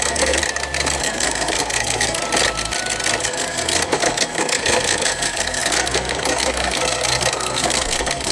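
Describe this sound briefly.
Homemade wood lathe running while a hand-held steel turning tool cuts into a spinning teak-root blank: a continuous rough scraping with fine rapid chatter over the low hum of the lathe's motor.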